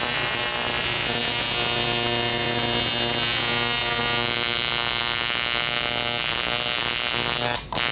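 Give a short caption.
An electric tattoo machine buzzes steadily as the needle works into the skin of a forearm.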